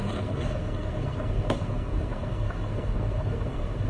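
Pot of goat stew bubbling on the stove over a steady low hum, with one sharp clink of the metal ladle against the pot about one and a half seconds in.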